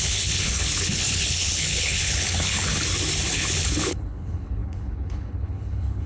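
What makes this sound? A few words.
hair dryer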